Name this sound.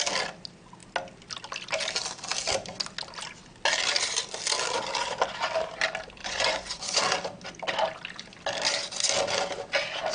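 pot stirring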